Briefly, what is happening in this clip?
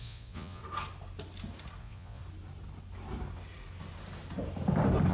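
A sheet of paper being slid across a desk and pressed flat by hand.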